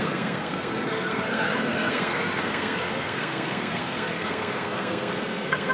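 Steady street traffic noise, with four quick beeps near the end.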